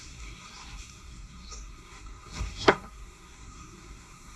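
Water poured from a mug onto grated coconut in a bowl, a soft trickle, with a couple of light knocks about two and a half seconds in.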